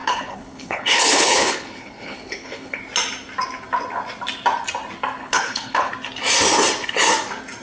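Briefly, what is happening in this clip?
A person slurping stir-fried noodles from a stainless steel bowl: about five long loud slurps, with chopsticks clicking and tapping on the metal bowl and chewing in between.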